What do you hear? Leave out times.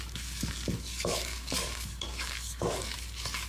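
A wooden spatula stirs shaggy biscuit dough in a stainless steel bowl, making a run of scrapes and light knocks against the metal.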